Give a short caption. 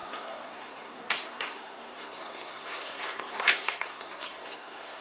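Honeybees buzzing around an open top bar hive: a steady hum with short tones that slide in pitch.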